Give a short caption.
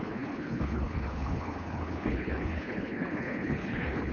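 Propane weed-burner torch running, a steady rushing hiss of the open flame as it is played over pine boards to char the surface.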